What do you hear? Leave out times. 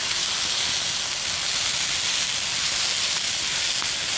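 Burger patties sizzling over an open campfire, a steady hiss with scattered small crackles. The fire is still too hot, not yet burned down to coals, so the burgers keep flaring up and burning.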